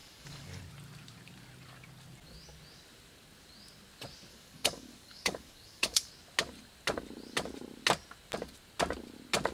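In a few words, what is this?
machete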